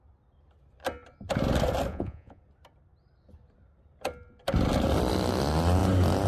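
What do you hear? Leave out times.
Primed 1964 Partner K12 90cc two-stroke cut-off saw being pull-started: a few short bursts on the first pulls.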